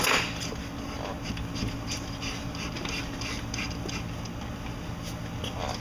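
MerCruiser Bravo shift cable's inner core being pushed by hand into its outer casing through the bell housing: a couple of sharp metallic clicks right at the start, then faint, irregular light ticks and scraping as the core slides in.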